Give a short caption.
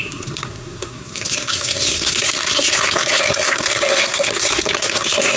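Thick jaggery and coconut-milk kheer poured from a ladle back into a steel pot.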